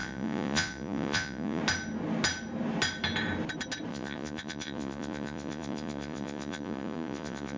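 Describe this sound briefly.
Hand hammer striking a red-hot bar of 1095 high-carbon steel on an anvil, forging a knife blank.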